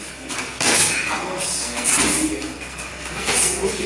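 A single sharp impact about a second in, a strike landing during Muay Thai sparring, followed by faint voices in the hall.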